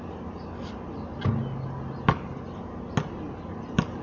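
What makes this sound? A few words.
basketball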